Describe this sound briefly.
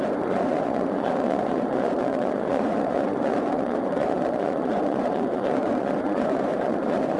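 Burmeister & Wain K90GF slow-speed two-stroke marine diesel engine running at low speed after a piston replacement.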